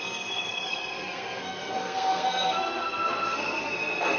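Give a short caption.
New York City Subway R160 train pulling out of a station: its traction motor whine steps up through several pitches as it gets under way.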